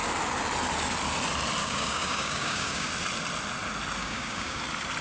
Sound effects > Vehicles
car rain 13
rain, vehicle, car